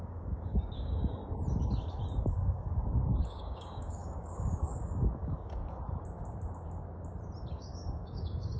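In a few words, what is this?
songbird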